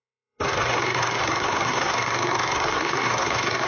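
A steady mechanical running noise, like a small machine whirring, starts suddenly about half a second in and holds at an even level.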